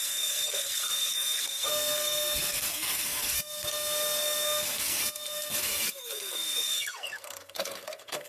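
Table saw running with a steady high motor whine, cutting half-inch Baltic birch plywood in passes. It is switched off about six and a half seconds in, and the whine falls as the blade winds down.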